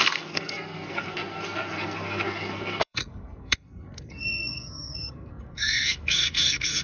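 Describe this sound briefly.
Motor-driven crank log splitter running with a steady hum.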